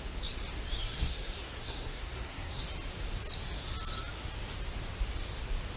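A small bird calling over and over: about ten short, high chirps, each sliding downward in pitch, some coming in quick pairs.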